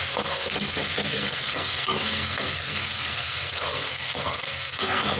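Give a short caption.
Sliced onion frying and sizzling in hot oil in a metal kadai, stirred with a metal spatula that scrapes and clinks against the pan. The sizzle is a steady hiss; the spatula's clicks come irregularly.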